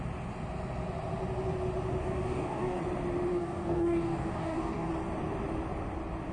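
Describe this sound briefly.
Motorway traffic going past, its noise swelling and fading in waves as vehicles pass, over a low engine hum.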